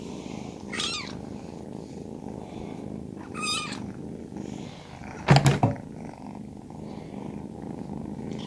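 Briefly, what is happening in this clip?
Ragdoll kitten purring steadily while being stroked.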